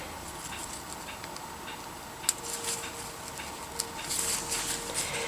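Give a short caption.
Thin, lightweight ripstop fabric rustling and crinkling as it is folded and handled.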